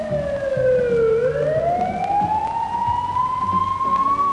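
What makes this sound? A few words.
siren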